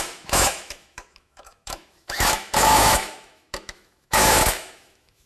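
Impact wrench tightening the exhaust flange nuts in four short hammering bursts, the longest about a second, with pauses between.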